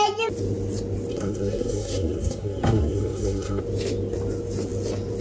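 Soft handling noise of bread dough being pressed and shaped on a marble counter, with one dull knock about three seconds in, over a steady faint hum. A brief voice sounds at the very start.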